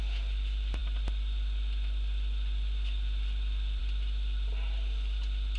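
Steady low electrical mains hum, with a couple of faint clicks about a second in from the throttle cable being fitted at the carburettor linkage.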